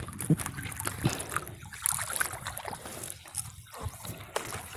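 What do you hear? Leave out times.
Wet gill net being hauled by hand out of lake water, water trickling and dripping off the mesh with irregular small splashes and sharp drips.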